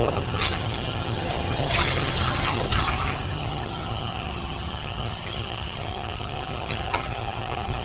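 Motor oil pouring out of plastic bottles and trickling through a funnel into a car engine's oil filler. A low rumble sits underneath, and a steady hum comes in about six seconds in.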